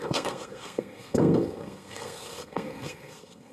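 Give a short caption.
A thin plywood panel and carpet being handled and set in place by hand: a series of irregular knocks and scuffs.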